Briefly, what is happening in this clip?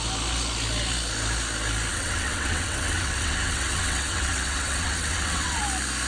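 Engine of a wooden long-tail boat running steadily under way, a loud continuous drone with the rush of water and wind.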